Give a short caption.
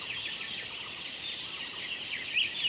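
A chorus of insects.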